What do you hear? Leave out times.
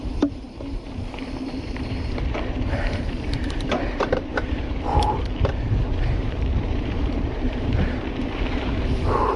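Mountain bike riding fast over a dirt road.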